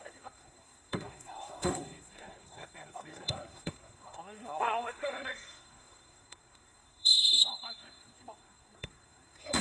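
A referee's whistle gives one short, shrill blast about seven seconds in, the loudest sound here, amid a few sharp thumps of a football being kicked on the pitch and children's shouts.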